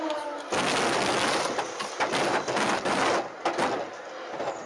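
A train striking the front of a car at a level crossing: a sudden loud crash about a second in, then about three seconds of harsh scraping and rattling noise with several sharp knocks as the train's side sweeps past.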